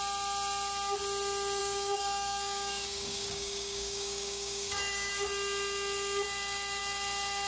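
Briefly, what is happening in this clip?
CNC router spindle running a 2.5 mm single-flute end mill through aluminium plate: a steady high whine over a constant hiss from the air nozzle. A ringing cutting tone drops out and returns several times as the tool moves through the slot pockets.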